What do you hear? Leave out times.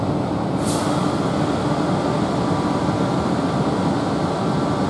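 Siemens Class 450 Desiro electric multiple unit standing at the platform, its onboard equipment giving a steady hum.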